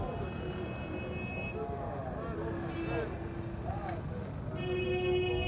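Busy city street: passers-by talking over traffic noise, with a vehicle horn held in one long, steady blast from about four and a half seconds in.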